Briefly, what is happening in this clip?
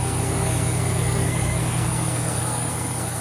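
A 1250 kVA diesel generator set running steadily under full load.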